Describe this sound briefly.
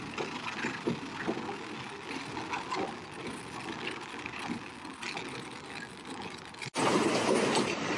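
Loaded Tata Signa 4923 tipper trailer truck rolling slowly through potholes and puddles on a muddy dirt road: diesel engine running under irregular knocks and rattles from the body and trailer.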